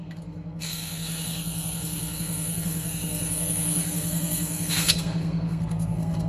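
Compressed air hissing from an air-hose nozzle into an air-expand shaft, inflating it so it grips a roll of abrasive cloth. The hiss starts about half a second in, runs for about four seconds and cuts off sharply with a click.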